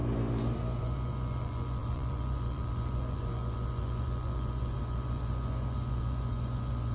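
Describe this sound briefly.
R-410A air-conditioning system running with a steady motor hum and drone from its compressor and fan. The system is overcharged, has non-condensables and a restriction, and runs on high head pressure.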